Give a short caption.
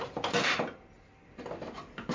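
Steel putty knife scraping old white paint off a wooden coffee table, in short, sharp strokes at irregular intervals with a few knocks of the blade.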